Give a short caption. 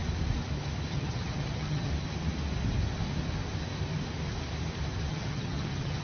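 Steady outdoor hiss with irregular low rumbling underneath and a faint steady high tone.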